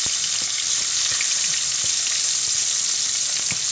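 Pieces of salted dried traíra fish deep-frying in hot oil in a pot: a steady sizzle with small scattered crackles.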